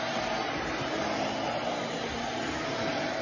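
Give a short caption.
Jimmy JV35 corded handheld vacuum running steadily, its motor giving a constant whine over the rush of air as the brush-roll head is pushed across carpet.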